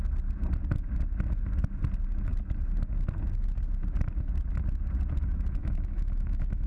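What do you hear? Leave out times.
Polaris 900 side-by-side driving over a rocky dirt trail: a steady engine drone with a heavy low rumble and a constant light rattle and clatter from the rough ground, picked up by a camera mounted on the hood.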